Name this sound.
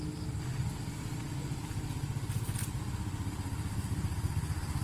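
bell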